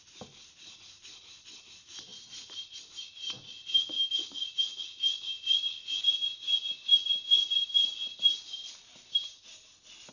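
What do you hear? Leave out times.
Stiff hand brush scrubbing rust and crust off a cast iron pot in quick back-and-forth strokes. The strokes are loudest.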